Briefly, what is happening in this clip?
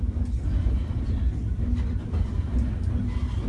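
Snowdon Mountain Railway steam rack locomotive pushing its carriage up the mountain, heard from inside the carriage: a loud, low rumble of the engine and running gear with a regular beat.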